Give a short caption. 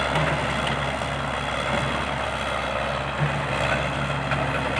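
A small Komatsu crawler excavator's diesel engine running steadily while it digs and swings, with a dump truck's engine also running. A few sharp knocks come through.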